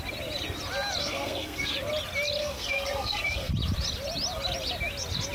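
Many birds chirping and calling over one another, a morning chorus of short high chirps and trills, with lower repeated calls beneath. A brief low thump comes about two-thirds of the way through.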